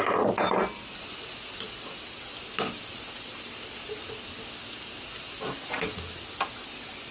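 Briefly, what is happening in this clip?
Metal clinks and clanks from dismantling the valve gear of a 1115 single-cylinder diesel's cast-iron cylinder head.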